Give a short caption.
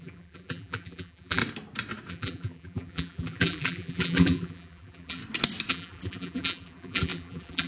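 Irregular small metallic clicks and ticks of drum hardware being handled and turned, as the kick drum pad's tension rods are worked with a drum key to tension the skin.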